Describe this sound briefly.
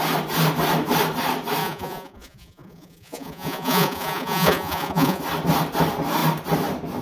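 Hand rip saw ripping a board held upright in a bench vise, in a steady back-and-forth rhythm of strokes.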